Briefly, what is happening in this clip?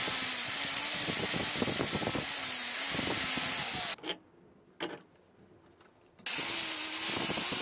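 Angle grinder with a wire wheel scouring rust off a steel hammer head held in a vise.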